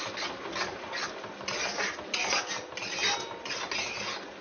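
Metal spatula scraping and stirring a thick onion-tomato masala with curd around a kadai: a run of quick, irregular scraping strokes, two or three a second.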